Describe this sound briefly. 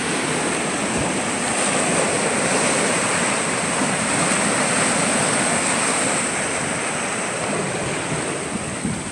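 Ocean surf washing over and around shoreline rocks.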